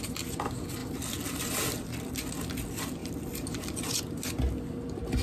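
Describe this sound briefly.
Foil wrapper of a cream cheese block crinkling and crackling as it is handled and picked open.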